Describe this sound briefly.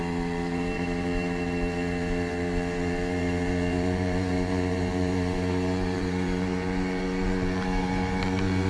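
Classic Vespa scooter's two-stroke single-cylinder engine running at steady high revs while riding.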